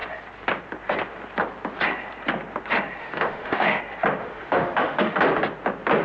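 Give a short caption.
Two dancers' tap shoes tapping out steps on a wooden staircase.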